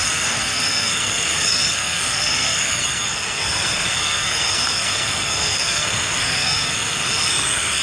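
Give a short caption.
Night chorus of tropical forest insects: several steady high-pitched trills overlap, and one of them pulses rapidly.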